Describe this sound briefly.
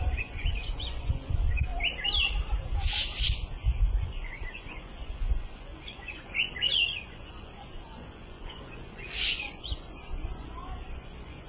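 Insects trilling steadily in two high, unbroken tones.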